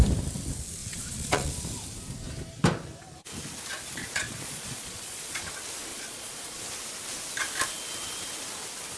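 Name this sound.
grilling meat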